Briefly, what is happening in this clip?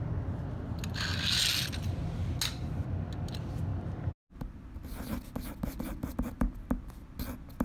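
Pencil writing on a sheet of paper on a hard tabletop.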